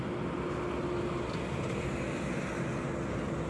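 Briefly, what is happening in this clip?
Road traffic passing close by: cars, a box truck and pickups going past, a steady mix of engine and tyre noise.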